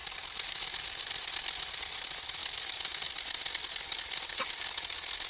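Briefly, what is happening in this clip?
Brother garter carriage running steadily along the knitting machine's needle bed as it casts off the stitches.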